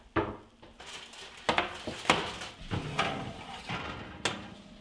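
Dishes and utensils being handled, with a handful of sharp clinks and knocks and some lighter clatter between them.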